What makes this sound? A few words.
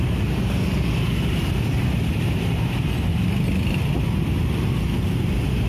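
level crossing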